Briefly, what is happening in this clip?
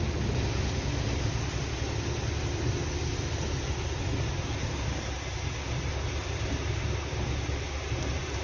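Road noise inside a car cabin driving through rain on a wet highway: a steady low rumble of engine and tyres under the hiss of tyres on the wet road and rain on the car.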